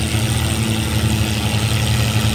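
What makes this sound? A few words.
tractor engine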